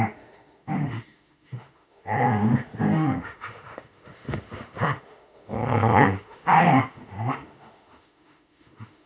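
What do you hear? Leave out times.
Two dogs, a Cretan hound and a black hound, play-fighting and growling in repeated short bouts with brief pauses between. The growls are rough play, not a real fight.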